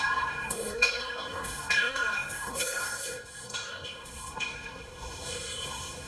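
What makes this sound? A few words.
steam locomotive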